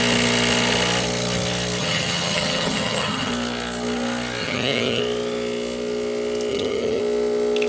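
Breville Barista Express espresso machine's vibratory pump buzzing steadily as it pulls a single shot, with pressure building before the espresso starts to flow.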